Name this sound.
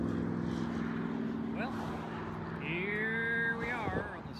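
vehicle engine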